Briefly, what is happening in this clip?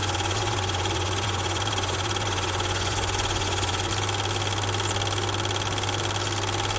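A steady, unchanging mechanical hum with hiss, like a machine or engine idling.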